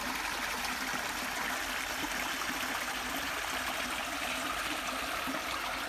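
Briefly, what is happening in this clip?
Small waterfall on a little woodland creek, water splashing and running steadily.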